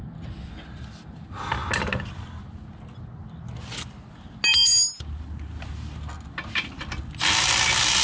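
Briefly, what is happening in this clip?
Metal tools and brake parts clicking and clanking during a front brake rotor and pad replacement, with runs of quick ratcheting clicks.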